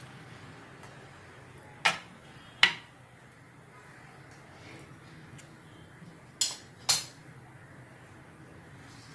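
Metal kitchen utensils clinking against a cooking pan: four sharp clinks in two pairs, each pair about half a second apart, over a low steady hum.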